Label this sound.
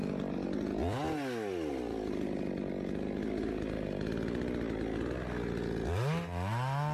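chainsaw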